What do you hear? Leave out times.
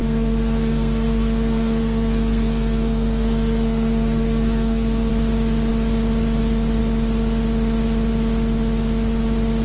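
Steady electrical hum, a low tone with several higher overtones, over a constant hiss; it does not change at all.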